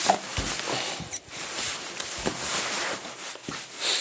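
Rustling and handling noise close to a smartphone's microphone, with a few soft thumps spread through it.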